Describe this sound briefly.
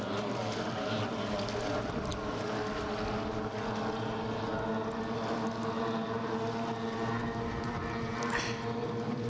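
Racing hydroplanes' two-stroke outboard engines running flat out in a heat, several engines at once making a steady, layered engine note.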